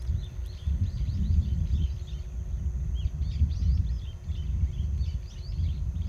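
A fishing rig and sinker plop into the water right at the start. Small birds then chirp and twitter repeatedly over a low, uneven rumble.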